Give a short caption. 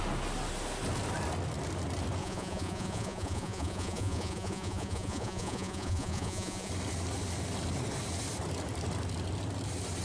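Drag race cars idling at the starting line, their engines rumbling steadily.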